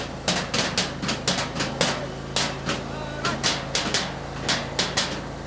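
Hand-struck festival percussion in a steady rhythm, about three to four sharp strikes a second with a short ring after some of them, following the pattern 'jarabokko, jarabokko, onjanjan'.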